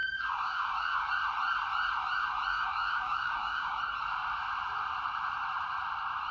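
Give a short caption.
Emergency-vehicle siren: a rising wail.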